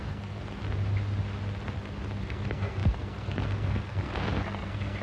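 Steady hiss and low mains-type hum of an old film soundtrack, with a few faint clicks.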